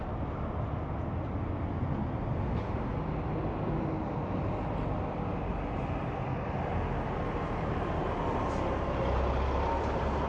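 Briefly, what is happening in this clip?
Heavy semi-trucks running past on a highway: steady engine drone and tyre noise.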